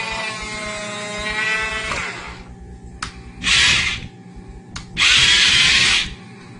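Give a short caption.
Small electric gear motors of a toy remote-control excavator whining as they run.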